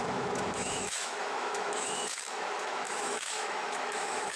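Power drill turning a socket on an extension to run bolts on a motorcycle engine case, whirring in spells with brief pauses about every second.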